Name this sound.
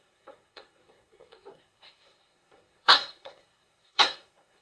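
power drill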